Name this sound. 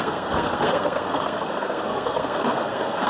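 river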